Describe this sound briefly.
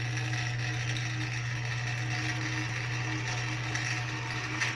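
Drill press running with a twist drill boring into a metal plate.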